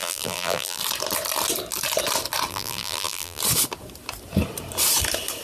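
Foil wrapper of a Pokémon booster pack crinkling and tearing as it is opened by hand, in irregular crackles. There is a quieter stretch about four seconds in, then another burst of crinkling.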